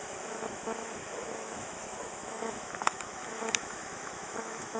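A mass of Russian honey bees in a package buzzing in a steady drone. Two sharp clicks come a little past the middle.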